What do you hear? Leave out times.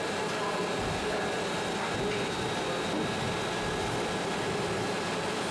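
Illig UA150 vacuum forming machine running: a loud, steady rush of air and hiss.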